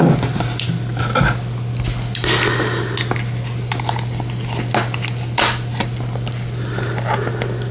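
A small cardboard trading-card box being handled and its sealed flap worked at with a utility knife: scattered taps, scrapes and crinkles of card and wrapping, a few of them sharper than the rest.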